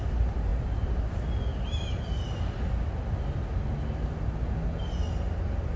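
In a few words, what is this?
bird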